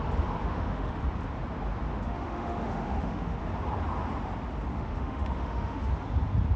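Steady urban street ambience: a traffic hum with a low rumble, and a few low thumps near the end.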